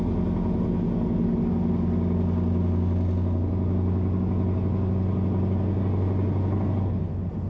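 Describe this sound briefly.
Scania R650's V8 diesel running steadily under load, pulling a full trailer, heard from inside the cab. The engine note shifts a few times.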